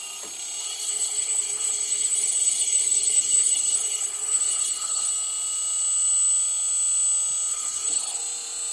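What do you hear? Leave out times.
Hydraulic pump of an RC tipper truck whining steadily while it drives the telescopic ram that raises the dump bed.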